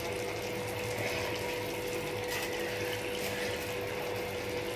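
Steady quiet hiss of a pan of watery masala gravy heating on the stove, with a constant faint hum underneath; no stirring or scraping is heard.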